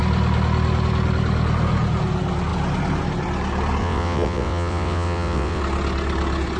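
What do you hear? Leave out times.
Zetor 6340 tractor's four-cylinder diesel engine idling.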